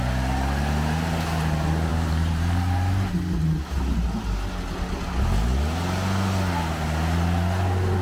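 UAZ 469's engine revving hard under load as it climbs a muddy bank out of a swamp on 36-inch tractor tyres. The revs climb, fall away briefly about halfway through, then rise again and hold high.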